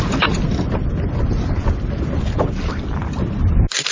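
Wind buffeting the microphone on a kayak out at sea, a steady low rumble with a few light creaks and clicks from the kayak. The sound cuts off suddenly near the end, followed by a brief hiss.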